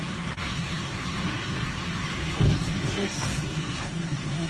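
Vegetables sizzling and simmering in a frying pan over a steady low hum, with one sharp knock about halfway through.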